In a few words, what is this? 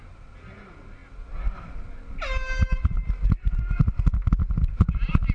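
air horn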